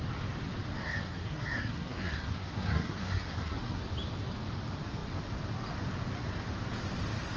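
Steady hiss of heavy rain and wind, with a crow cawing about five times in quick succession from about a second in, and one more higher call a little later.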